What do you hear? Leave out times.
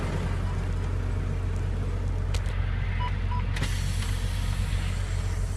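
Semi-truck diesel engine idling steadily, with a few sharp clicks over it.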